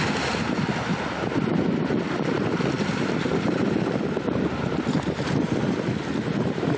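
Wind buffeting the microphone in a steady rush, over choppy open water.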